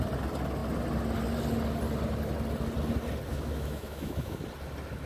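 Diesel engine of a transit mixer truck running in a steady low drone, with a held hum that drops out about three seconds in and the sound easing slightly near the end.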